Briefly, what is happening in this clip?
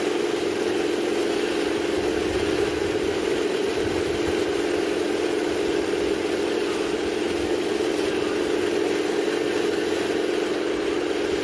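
A 1/16 scale RC tank's sound unit plays a simulated engine noise through its small speaker as the tank drives.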